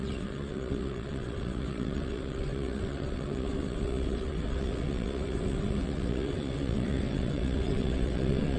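Electric goods locomotive approaching slowly and drawing alongside: a steady mechanical hum with a constant whine, growing louder as it nears, and a sharp clank near the end.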